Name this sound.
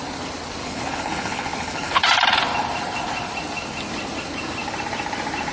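bird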